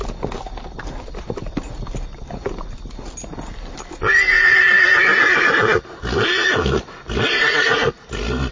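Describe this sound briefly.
Horse hooves clip-clopping.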